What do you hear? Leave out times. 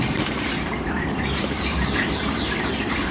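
Cardboard Blu-ray digipack and paper booklet handled by hand: scattered short taps and rustles as the case is folded and turned over.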